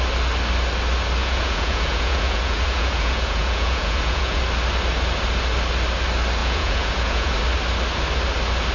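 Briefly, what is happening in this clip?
Steady in-flight cabin noise of an Airbus A320.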